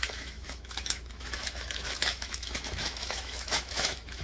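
Plastic poly mailer bag crinkling as it is pulled and torn open by hand, with many sharp crackles.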